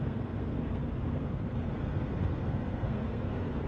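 Steady low rumble of an idling heavy vehicle engine, with a constant hum that holds one pitch throughout.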